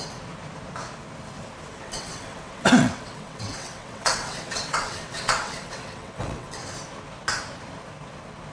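Metal ladle scraping and clinking against a wok as sauce-coated pork ribs are stirred, in separate strokes every second or so, with one louder clank about two and a half seconds in.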